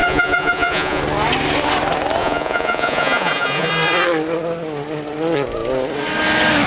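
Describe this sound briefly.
Rally cars at full stage pace, one after another. Their turbocharged four-cylinder engines rev up and down through gear changes, with a few stretches held at steady high revs.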